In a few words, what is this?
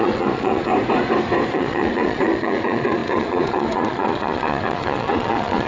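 model train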